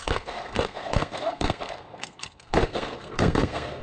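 Pistol fire from several shooters on a firing line: about a dozen sharp shots at uneven intervals, some overlapping, each with a short echo.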